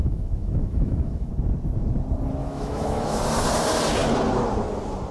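An SUV driving past over grassland. Its engine and tyre noise build to a peak about three and a half seconds in and then fade, over a steady low rumble.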